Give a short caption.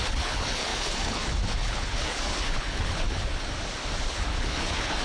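Wind gusting hard across the microphone, a heavy rumbling buffet, over the steady rush of surf and breaking waves.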